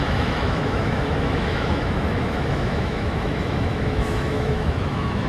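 Steady airport apron noise: a dense, even rush of jet and ground-equipment noise with a faint steady whine running under it.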